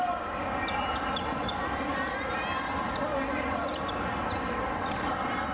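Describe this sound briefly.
Volleyball rally in a big echoing hall: the ball is struck and bounces off hands and floor amid the steady din of other games and crowd chatter.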